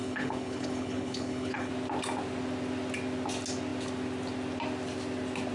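Wooden spoon stirring thick peanut sauce in a stainless steel saucepan: irregular light clicks and soft squelches as the spoon knocks the pan and works the paste. A steady low hum runs underneath.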